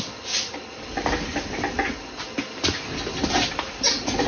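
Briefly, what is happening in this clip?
Workshop handling noises: an extension cord being pulled in and handled, with a few short rustles and light knocks.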